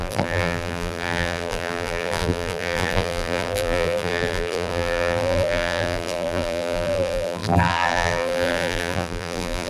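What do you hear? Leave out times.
Bikes rolling over a loose dirt trail, with scattered clicks and crunches from the tyres and a steady whine that wavers slightly in pitch through most of the stretch.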